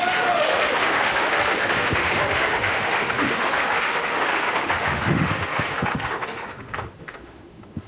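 Audience applauding after a speech, a dense clapping that holds steady for about six seconds and then dies away.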